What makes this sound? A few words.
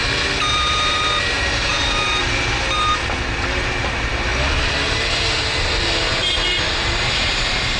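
skid steer loader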